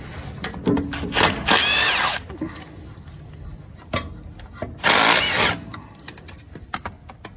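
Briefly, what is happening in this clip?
Cordless power tool running in several short bursts, each spinning up with a rising whine, as it undoes the 13 mm bolts on a tractor's hydraulic control valve side cover.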